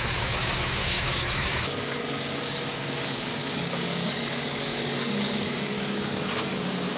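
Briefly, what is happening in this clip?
Compressed-air paint spray gun hissing steadily while spraying, loud and even.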